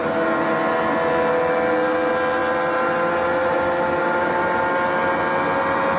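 Onboard sound of a 1993 Newman/Haas Lola-Ford turbocharged V8 IndyCar engine at high revs, held near full throttle around the oval, its pitch nearly steady with only a slight drift.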